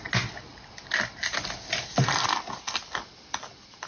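Small metal clicks and light rustling from a metal ball chain and its clasp being handled and fitted through a charm's ring, with one sharper click about a third of a second in.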